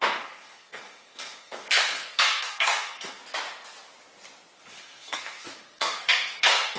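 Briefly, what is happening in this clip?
Roller hockey stick striking a plastic ball and inline skate wheels rolling and scraping on a hard tiled floor.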